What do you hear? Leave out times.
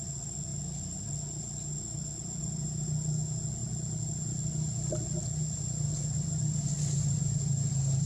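A steady low engine-like hum that slowly grows louder, under a constant thin high-pitched whine, with a few faint clicks.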